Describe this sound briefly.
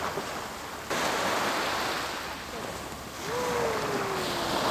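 Sea waves washing onto the shore.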